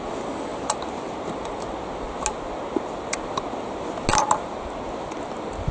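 Scattered sharp metallic clicks of a .50-70 Remington rolling block rifle's hammer and breech block being worked by hand, the loudest a quick double click about three and a half seconds in, while the rifle is handled after a misfire.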